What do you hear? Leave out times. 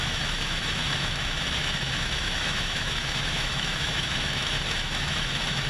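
Cessna 172SP's four-cylinder Lycoming engine and propeller running steadily in flight, with wind rushing over a GoPro mounted on the outside of the plane. The drone and the rush hold an even level with no change in power.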